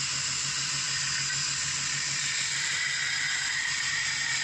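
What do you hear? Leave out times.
Belt sander running with a steady hum while the steel jaws of a pair of end-cutting pliers are ground on the belt. A harsher rasping grind comes in passes.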